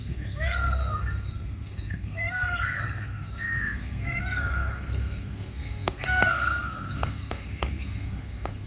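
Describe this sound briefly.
Wild birds calling around the display ground.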